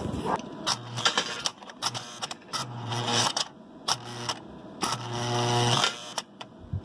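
Vintage model-train operating milk car working under power: its mechanism buzzes several times for about a second at a time, with clicks and clatter as milk cans are pushed out of the car onto the unloading platform.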